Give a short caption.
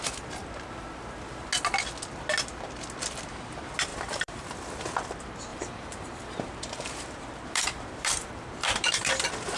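Irregular clinks and knocks of small hard items being handled, in quick clusters of strikes, over a steady soft hiss.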